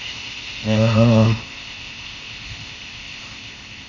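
A man's single drawn-out hesitation "um" about a second in, then quiet room tone with a faint steady hiss.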